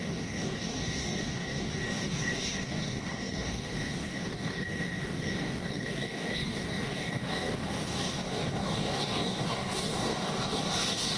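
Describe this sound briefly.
F-16 fighter jet taxiing, its jet engine running steadily at low power with a high whine held on one pitch over a deep rushing noise.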